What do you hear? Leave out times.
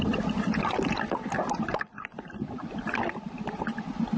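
Muffled underwater noise picked up by a camera held in the sea.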